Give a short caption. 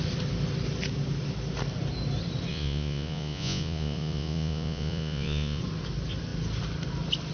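Outdoor ambience: a steady low hum with light crackling of dry leaves and a few faint, short, high chirps.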